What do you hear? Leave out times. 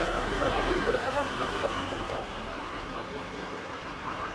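Ambulance van driving slowly past at close range.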